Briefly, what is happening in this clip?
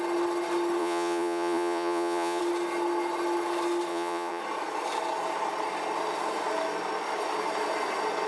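A 7x12 horizontal metal-cutting bandsaw running and cutting through a 1.5-inch aluminum round bar, a steady rasping of the blade in the metal.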